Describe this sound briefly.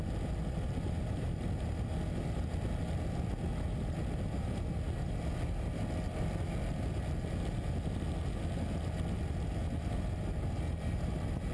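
Yamaha Fazer 250's single-cylinder four-stroke engine running steadily while the motorcycle cruises on the open road.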